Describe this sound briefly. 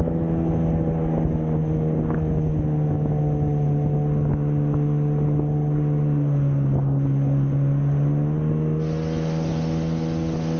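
Jet ski engine running at speed, a steady drone over the rush of water and spray.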